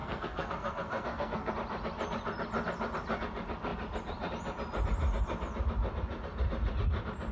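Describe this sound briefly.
Steam locomotive Douglas and its train running away along the line, the sound fading steadily into the distance.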